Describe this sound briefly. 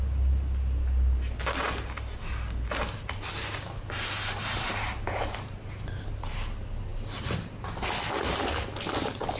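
Cardboard box and packaging being handled and opened: rustling and scraping.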